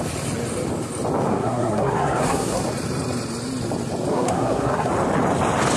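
Motor vehicle engine running steadily at road speed, with wind rushing over the microphone as it rides along.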